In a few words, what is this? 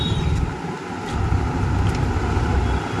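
click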